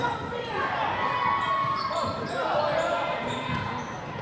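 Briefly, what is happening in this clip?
Basketball game sound in a gymnasium: a basketball dribbling on the hardwood court amid indistinct shouts from players and spectators, echoing in the large hall.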